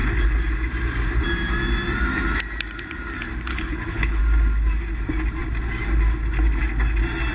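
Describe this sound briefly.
Rally car engine heard from inside the cabin at stage pace, revving up through the gears in repeated rising sweeps.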